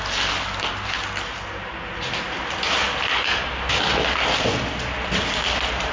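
Footsteps crunching over debris on a tiled floor, in an irregular series of crackles that grows busier about halfway through.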